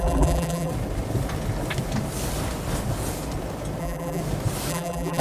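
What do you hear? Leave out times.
Small Citroën C15 van driving slowly along a gravel track and pulling up, a low steady engine and tyre noise.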